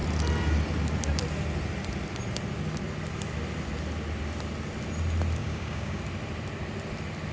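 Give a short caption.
Open wood fire burning around skewered sajji, with scattered crackles and pops over a low rumble.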